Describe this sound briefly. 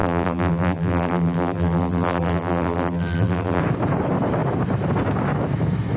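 Heavy wind buffeting on the microphone while riding a Royal Enfield Continental GT 650, with the bike's 648 cc parallel-twin engine running steadily beneath it at cruising speed.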